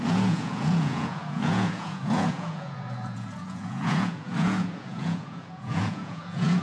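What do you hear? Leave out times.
Monster truck engine running loud and steady.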